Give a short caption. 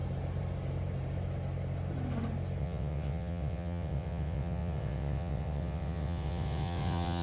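Tracked excavator's diesel engine running steadily as the machine is worked off a lowbed trailer.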